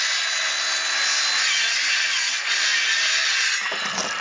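Ryobi circular saw running at speed, its blade cutting through a wooden board. Near the end the sound changes as the blade breaks through and the offcut falls away, with one sharp knock.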